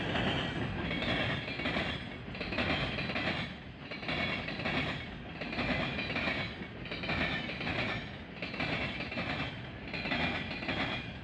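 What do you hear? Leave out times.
Long CSX freight train of refrigerated boxcars rolling past.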